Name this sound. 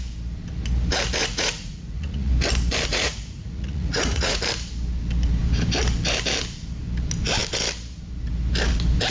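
impact wrench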